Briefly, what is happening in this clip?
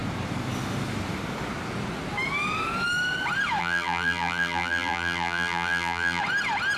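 Siren of a Metropolitan Police Vauxhall Astra Estate responding car, heard over traffic noise.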